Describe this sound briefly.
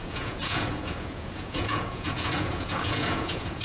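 A hand tap being turned in a freshly tapped hole in a metal PC case frame: faint metal scraping with scattered small clicks.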